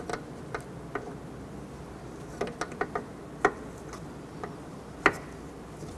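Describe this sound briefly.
Open-end wrench clicking and tapping against a brake line fitting as it is repositioned and turned to tighten the line into the master cylinder.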